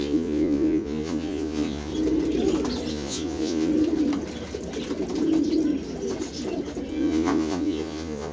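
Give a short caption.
Many domestic pigeons cooing at once in a steady, low, overlapping chorus, with faint scattered clicks.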